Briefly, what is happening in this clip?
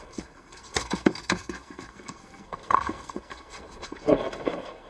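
Irregular knocks, clicks and clatter as a triggerfish is handled and dropped into a cooler of fish and tools are set on the bait board.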